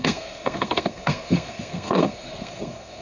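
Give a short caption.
Dry twigs and brush cracking and snapping underfoot while pushing through a dense thicket: irregular sharp cracks.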